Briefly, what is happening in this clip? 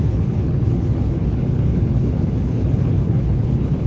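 Steady cabin noise of a Boeing 777-300ER airliner at cruise: a constant low rumble of engines and rushing air.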